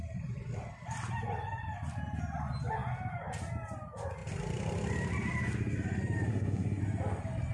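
A rooster crowing, with drawn-out calls that rise and fall, over a steady low rumble.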